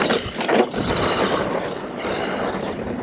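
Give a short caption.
Radio-controlled monster truck driving over a dirt course, its motor and tyres on loose dirt rising and falling with the throttle, with a few short scrapes and knocks.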